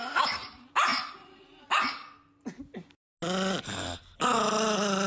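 Chihuahua growling and giving four sharp, snapping barks about a second apart. After a short break, a man's voice starts a long, loud, steady yell about four and a half seconds in.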